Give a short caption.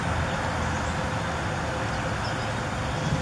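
Steady outdoor background hum of distant road traffic.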